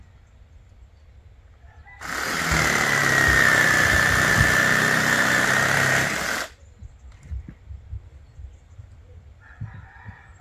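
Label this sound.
power saw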